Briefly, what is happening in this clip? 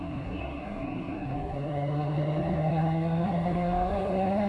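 BMW K1600 GT's inline-six engine running on the track over wind noise.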